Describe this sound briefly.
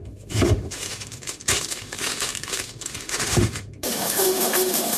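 A kitchen knife chopping an onion on a wooden cutting board, a series of sharp chops.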